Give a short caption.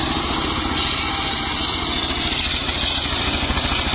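Homemade engine-driven circular sawmill running steadily while its blade saws through an old mahogany log. The high cutting whine changes abruptly several times as the blade goes into and out of the wood.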